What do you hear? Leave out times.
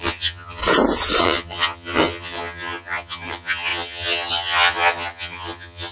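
Close-miked eating of juicy watermelon flesh off a metal spoon.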